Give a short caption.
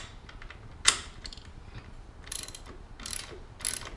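Hand ratchet clicking in short, cramped swings as bolts are run in, only about one click per swing.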